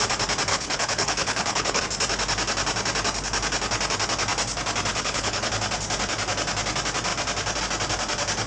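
Steady static-like hiss that pulses rapidly and evenly, several times a second, with a few faint clicks.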